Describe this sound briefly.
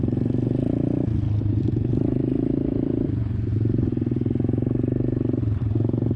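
SSR 125 pit bike's single-cylinder four-stroke engine with an aftermarket exhaust, ridden at low speed and heard from the rider's seat.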